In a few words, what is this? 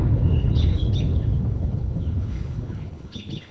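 explosion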